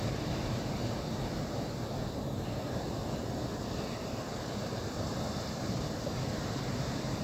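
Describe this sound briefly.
Low, rumbling, wind-like noise drone with no clear pitch in an ambient instrumental passage.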